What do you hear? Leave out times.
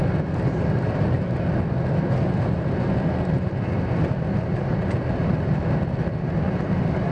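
Boeing 737 twin jet engines at takeoff power, heard inside the cabin over the wing: a loud, steady rumble with faint whining tones through the takeoff roll and lift-off.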